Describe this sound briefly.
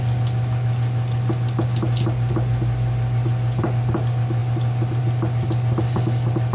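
Hand patting and smoothing raw meatloaf mixture into a glass baking dish: soft wet squishes and small taps at an uneven pace, over a steady low hum.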